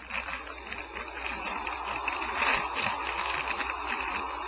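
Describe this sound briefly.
Barn owl nestlings hissing.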